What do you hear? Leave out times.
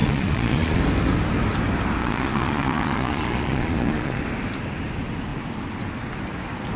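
Cars passing on a street.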